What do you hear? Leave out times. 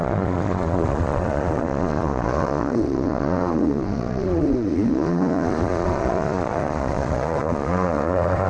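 Kawasaki 650 SX stand-up jet ski's two-stroke twin engine running under way, with water rushing past the hull.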